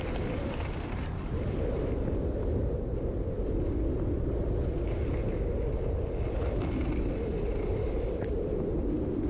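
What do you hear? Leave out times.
Wind buffeting the microphone in a steady loud rumble, with the hiss of skis running over snow.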